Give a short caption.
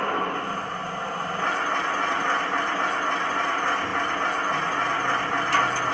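Sound-fitted model of a GWR streamlined diesel railcar, its speaker playing a steady diesel engine idle at a standstill.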